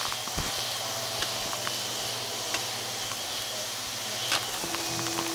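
Hart cordless stick vacuum running on carpet: a steady suction hiss over a motor hum, with scattered small crackles and ticks as debris is sucked up into the bin. A steady higher hum joins in near the end.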